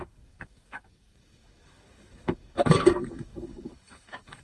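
Light steps on a packed-earth floor, then a clatter of metal about three seconds in as a black metal kettle is picked up, followed by a few softer knocks.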